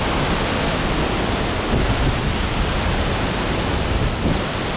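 Steady rushing noise of wind and open sea, with wind buffeting the microphone.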